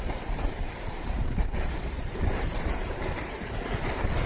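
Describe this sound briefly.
Heavy rain pouring down onto a street and parked cars: a loud, steady rush of noise with a low rumble underneath.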